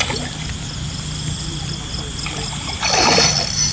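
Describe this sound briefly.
Steady night insect chirring over a low background rumble.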